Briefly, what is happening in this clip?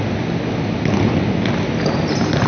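A basketball bouncing a few times on a wooden gym floor, at uneven intervals, with brief high squeaks of sneakers on the hardwood and the steady background noise of a large hall.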